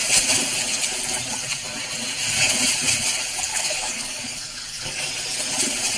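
Water splashing and sloshing as jaguars wade and swim through a shallow river, a continuous splashing with a few sharper splashes.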